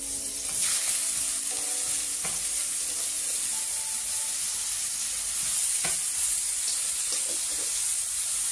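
Potato slices sizzling steadily in hot oil in a frying pan, with a few light clicks as more slices are dropped in.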